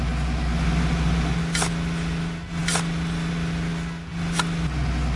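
Wheel loader engine running steadily at a low, even pitch, with three sharp clicks about a second apart partway through.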